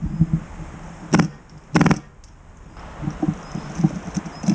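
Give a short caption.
Airsoft gunfire and gear clatter: sharp clicks in scattered groups.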